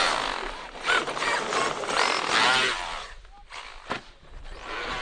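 Electric RC monster truck, a Traxxas X-Maxx, driving fast over tarmac: motor whine and tyre noise, with people's voices shouting over it.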